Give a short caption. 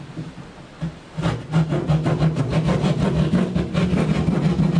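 Drywall keyhole saw cutting through a gypsum drywall panel along knife-scored lines: fast rasping back-and-forth strokes in four long bouts with short pauses between them.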